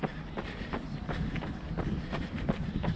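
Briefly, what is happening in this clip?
A runner's footfalls on a paved trail, a steady running rhythm of even, repeated steps.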